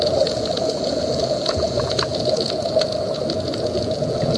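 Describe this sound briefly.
Steady underwater ambience heard through an underwater camera housing: a constant hiss and hum with faint scattered clicks.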